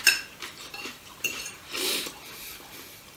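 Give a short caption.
Fork clinking and scraping on a plate of food: a handful of separate short clinks.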